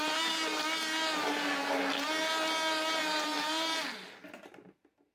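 Hand-held immersion blender running at speed, blending cottage cheese and cream in a plastic container: a steady motor whine that sags slightly in pitch midway, then winds down and stops about four seconds in.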